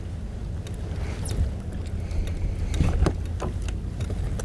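Small handling and water noises on a paddleboard: a low steady rumble with a few scattered short clicks and knocks, the clearest about halfway through and again near the end.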